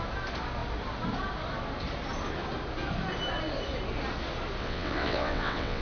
Nanchang W. St., Taoyuan Dist. - Ready to operate the traditional market
Ready to operate the traditional market, Walking in the market
Taoyuan City, Taiwan, 27 June, ~07:00